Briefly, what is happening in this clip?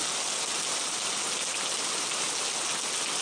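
Steady rain falling on window glass, an even hiss with scattered taps of single drops.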